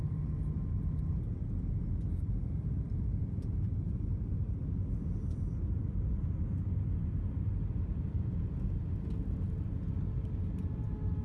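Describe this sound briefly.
Airliner cabin noise on approach to landing: a steady low rumble of jet engine drone and airflow past the fuselage, with faint wavering engine tones.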